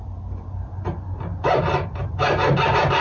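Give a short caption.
Jeweler's saw cutting through the sprue of a cast sterling silver ring with quick, steady strokes.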